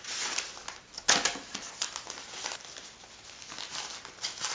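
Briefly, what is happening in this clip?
Crinkling and tearing of a Cleartone guitar-string pack being opened by hand: irregular sharp crackles as the sealed string packet is torn open and the coiled string pulled out.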